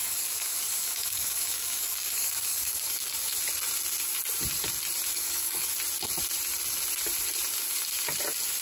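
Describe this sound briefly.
Chopped vegetables sizzling steadily in oil in a Ridgemonkey pan, with a few small clicks from a teaspoon and spice jars.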